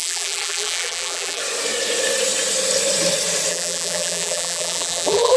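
Kitchen tap running into an electric kettle held under it, filling it with water: steady splashing with a faint tone in it that rises slightly as it fills, getting louder for a moment near the end.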